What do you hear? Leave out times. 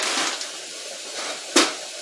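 Plastic bag crinkling as chicken bones and scraps are shaken out of it into a stainless steel stock pot.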